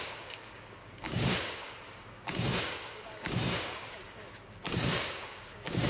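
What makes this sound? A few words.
gun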